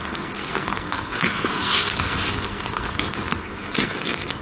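Footsteps crunching through dry grass and dead twigs, with irregular crackles and snaps and a louder crunch about two seconds in.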